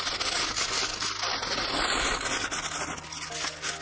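Aluminium foil being crumpled and shaped by hand, with continuous dense crinkling and crackling.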